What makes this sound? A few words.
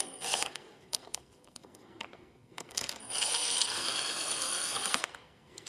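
cordless screwdriver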